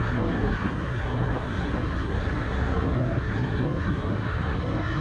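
Motorbike being ridden along a road: a steady, unbroken rush of engine and wind noise.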